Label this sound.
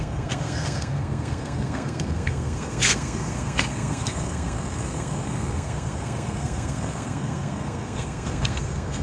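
outdoor ambience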